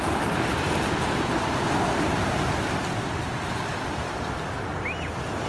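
Sea surf breaking and washing up a pebble beach, a steady rushing.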